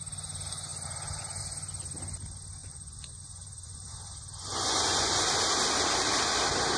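Two sharp clicks, then about four and a half seconds in homemade rocket motors ignite and burn with a steady rushing hiss of exhaust.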